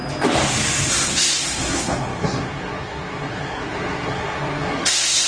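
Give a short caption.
Stockholm C14 metro car standing at a platform, its equipment humming low and steady.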